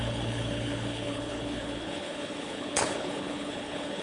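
Steady electrical hum of a Thermal Arc 600 GMS welding power source under a 500-amp load. A deeper low rumble over the first two seconds cuts off abruptly, and a single sharp crack comes about three seconds in.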